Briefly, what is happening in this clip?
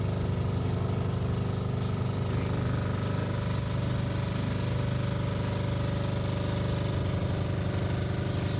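Motorized outrigger boat's engine running steadily under way, loud, with a fast, even beat.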